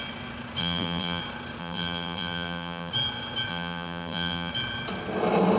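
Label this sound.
level crossing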